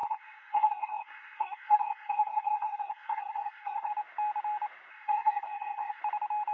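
Morse code beeping: one steady tone keyed on and off in quick groups of short dots and longer dashes, over a light hiss, with a thin, radio-like sound.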